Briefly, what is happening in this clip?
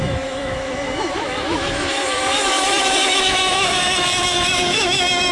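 Small engine of a radio-controlled scale racing hydroplane running flat out, a steady high-pitched whine.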